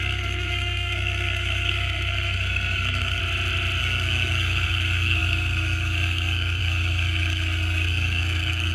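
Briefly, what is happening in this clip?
Suzuki Intruder C800's V-twin engine running at a steady cruising speed, heard over wind noise.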